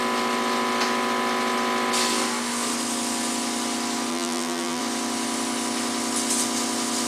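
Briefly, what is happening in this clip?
Airbrush gun of a portable oxygen infusion system running, with a steady motor hum under an airy spray hiss as it mists oxygen activator onto the skin.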